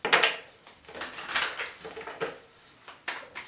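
A large deck of oracle cards being shuffled by hand in sections: a string of irregular swishes and clicks as the cards slide and tap together, the first coming sharply just after the start.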